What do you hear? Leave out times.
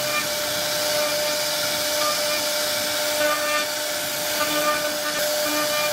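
CNC router spindle running and carving a relief pattern into wood: a steady high whine over the hiss of the cut, with short higher-pitched tones coming and going as the machine's axes move the bit.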